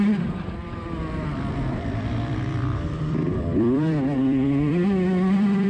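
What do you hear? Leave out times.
Yamaha YZ125 single-cylinder two-stroke motocross engine revving up and down under riding load.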